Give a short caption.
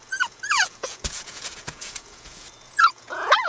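American pit bull terrier puppy whimpering and yipping in short high cries that slide down in pitch.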